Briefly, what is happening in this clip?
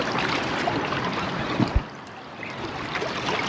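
Water lapping and splashing against a boat hull, with wind on the microphone, as a steady noisy wash.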